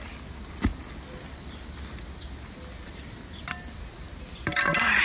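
Short-handled garden mattock striking soil: a few spaced, soft knocks, then a quick cluster of strikes and scraping near the end. A faint steady high-pitched tone sits underneath.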